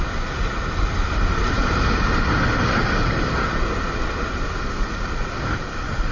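Wind buffeting the microphone over a wash of sea noise, with a faint steady whine that swells about two and a half seconds in.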